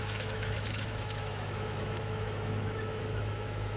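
John Deere 5065E tractor's diesel engine running steadily under load while its disc plough cuts through dry, hard soil, with the crunching and crackling of clods breaking over the discs, strongest in the first second or so.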